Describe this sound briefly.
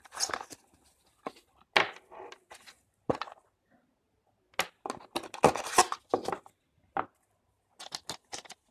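Unboxing handling noise: paper and soft wrapping rustling and crinkling in irregular bursts, with occasional sharp clicks from the cable and its plugs.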